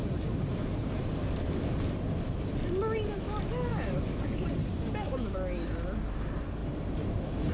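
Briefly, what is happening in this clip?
Steady low rumble of a moving bus's engine and road noise heard from inside the passenger cabin, with indistinct voices over it.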